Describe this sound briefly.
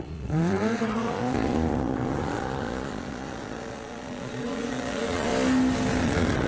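A BMW E30's swapped-in Toyota 3S-GE BEAMS four-cylinder engine revs in a series of quick rising blips.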